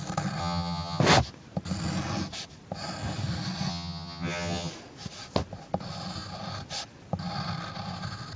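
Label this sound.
pencil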